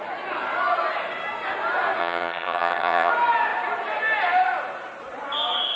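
Wrestling spectators' overlapping shouts and chatter in a gymnasium. Near the end comes a single short blast of the referee's whistle, about half a second long.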